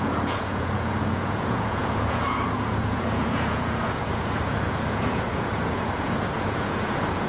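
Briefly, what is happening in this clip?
Steady engine noise, with a few brief knocks or clanks standing out now and then.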